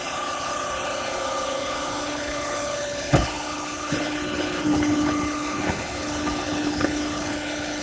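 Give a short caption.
Electric motor and hydraulic pump of a vertical used-clothing baler running with a steady hum.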